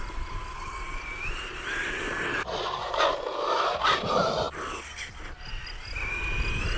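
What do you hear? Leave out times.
Whine of a 1/10-scale XLF F11A RC off-road truck's brushless electric motor as it drives through tall grass, the pitch rising and falling with the throttle.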